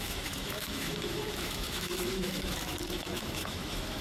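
Stiff origami paper of a 12-piece firework flexagon rustling, with light clicks, as hands turn it over and over through its positions.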